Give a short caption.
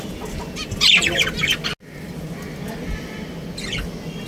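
Budgerigars chirping and chattering in quick clusters of short, high calls, with a few low thumps in between.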